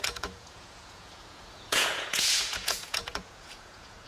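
A Vudoo bolt-action .22 LR rifle fires a single shot about two seconds in, the report trailing off over about half a second. A few quick, sharp clicks come just after the start and again about a second after the shot, like the bolt being worked between shots.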